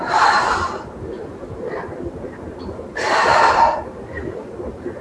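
A woman breathing out hard twice, about three seconds apart, once with each full sit-up and dumbbell press.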